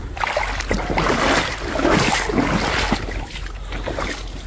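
Irregular scuffing and rustling from someone moving about on a small boat, busiest in the first three seconds and easing off toward the end.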